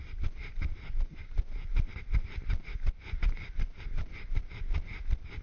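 Running footfalls jolting a handheld camera, about three thuds a second, over a steady low rumble of wind and handling noise on the microphone.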